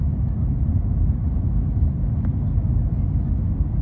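Steady low rumble of engine and airflow noise inside an Airbus A320 cabin, heard from a window seat on descent with the flaps extended.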